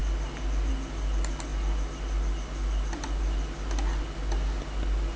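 A handful of sparse computer mouse clicks, a few in quick pairs, over a low steady hum.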